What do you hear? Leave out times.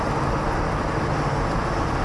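Steady engine and tyre drone of a car cruising at freeway speed, heard from inside the cabin, with a low hum that comes and goes and a few brief clicks.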